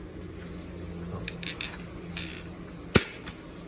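Plastic snap mouse trap handled in the hands: a few light plastic clicks and rattles, then one sharp plastic snap a little after three seconds in.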